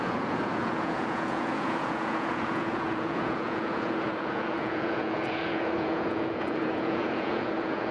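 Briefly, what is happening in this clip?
Boeing 787 Dreamliner's jet engines: a loud, steady rush of airliner engine noise.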